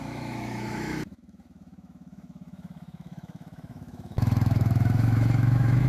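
Small motorcycle engines in three edited takes. First a scooter comes closer and grows louder. After a cut about a second in, a motorcycle runs at low revs with an even pulsing beat. Then, about four seconds in, a much louder motorcycle engine runs steadily close by.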